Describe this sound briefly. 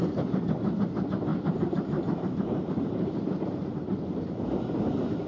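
GWR 5600 class 0-6-2 tank engine No. 5619 working a train under steam: rapid, regular exhaust beats grow louder as it approaches and passes.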